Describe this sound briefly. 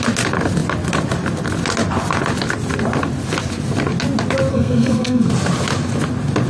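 Irregular crinkling, scraping and sharp clicks of tile grout and its packaging being handled and mixed by hand.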